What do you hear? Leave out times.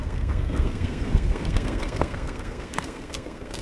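Orbea Alma hardtail mountain bike riding along a grassy dirt trail: steady tyre and trail noise with a low rumble, and scattered clicks and rattles from the bike going over bumps.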